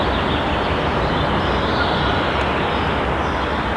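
Steady open-air background noise, an even rushing hiss with a low rumble underneath and no distinct events.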